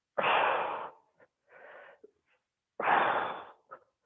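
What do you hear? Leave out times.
A woman's hard breathing during an ab exercise.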